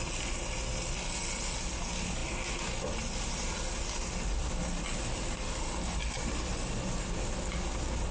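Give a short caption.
Pork belly (samgyeopsal) sizzling steadily in its own fat on a slotted grill plate over charcoal, with a few light clicks of metal tongs as the pieces are turned.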